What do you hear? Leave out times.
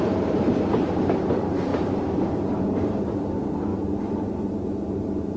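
Diesel-electric multiple unit passing on the line, its diesel engine throbbing steadily under the sound of the wheels on the rails. The engine sound dips a little.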